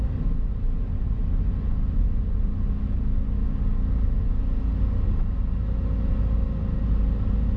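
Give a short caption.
Volvo EC220 excavator's diesel engine running steadily under hydraulic load, a heavy rumble heard from inside the operator's cab.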